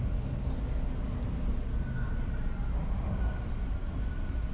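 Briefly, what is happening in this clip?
Toronto subway train running, heard from inside the car: a steady low rumble of wheels and motors.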